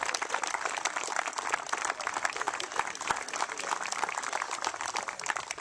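Crowd applauding: many hands clapping steadily.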